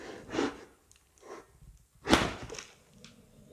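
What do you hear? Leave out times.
A wooden sand-mould flask knocked and pulled apart in a few separate thumps and scrapes.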